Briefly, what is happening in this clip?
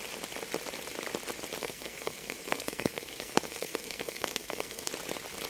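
Steady rain falling: a continuous hiss thick with many separate drop hits.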